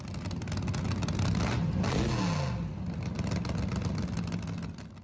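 Car engine that fades in and builds to its loudest about two seconds in, then drops in pitch and fades out near the end.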